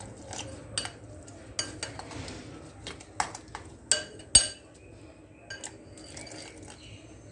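Steel spoon and steel cup clinking irregularly against a glass mixing bowl while water is stirred into oats, semolina and gram flour to make a chilla batter.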